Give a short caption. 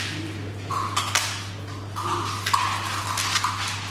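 Checkers clacking as they are slid and set down on a wooden backgammon board, with dice rattling across it, in irregular runs of sharp clicks over a steady low hum.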